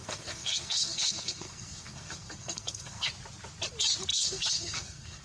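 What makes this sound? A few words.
animal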